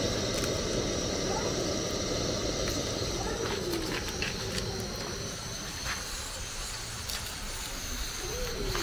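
Steady outdoor background noise with a low rumble, a few light clicks and faint distant voices.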